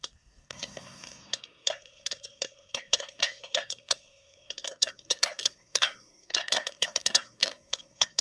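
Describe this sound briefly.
Popcorn popping in a blackened metal pot on a small gas camping stove.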